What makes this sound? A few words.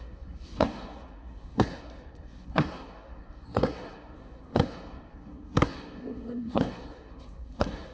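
axe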